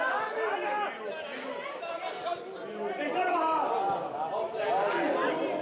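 Several spectators' voices talking and calling out at once, overlapping into a continuous chatter with no single clear speaker.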